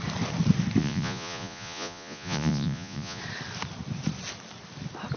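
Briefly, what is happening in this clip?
Longhorn cattle close by.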